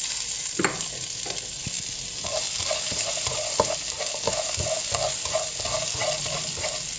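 Chopped onion sizzling in hot oil in a frying pan with fried dal and chillies, stirred with a spatula that scrapes and taps the pan. The sizzle is steady, and the quick scraping taps of stirring come thicker from about a third of the way in.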